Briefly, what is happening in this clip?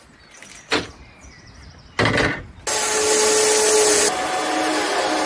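Cordless drill driving screws into a wooden panel: two runs of the motor with a steady whine.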